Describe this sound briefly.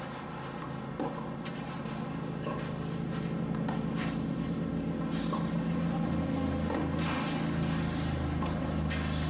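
Tennis ball struck by racket strings again and again during a serve and rally, each hit a sharp knock.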